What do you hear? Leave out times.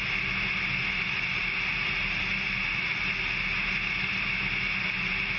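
Cessna 182 light aircraft's piston engine and propeller in flight, a loud, unchanging drone.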